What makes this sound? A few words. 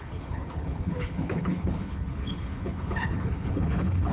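elevator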